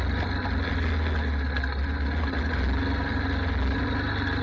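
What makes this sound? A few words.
ATV engine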